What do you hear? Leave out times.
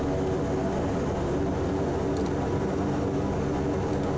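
Beechcraft King Air 90's twin Pratt & Whitney PT6A turboprop engines and propellers running steadily at taxi power, heard from inside the cockpit.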